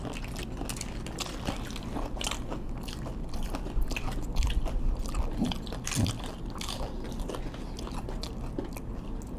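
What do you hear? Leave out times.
Several people biting and chewing papdi chaat, its crisp fried wafers crunching in quick, irregular crackles.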